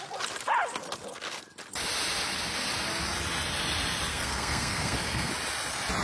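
A dog yelps sharply about half a second in, amid a few knocks. Then, from about one and a half seconds in, a burst pipe jetting a high-pressure column of water and spray into the air gives a steady rushing hiss.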